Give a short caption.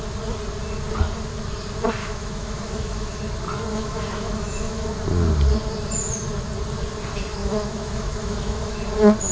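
Stingless bees buzzing steadily around their broken-open nest, with occasional knocks as the nest is handled.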